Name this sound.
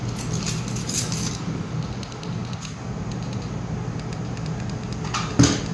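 metal jingling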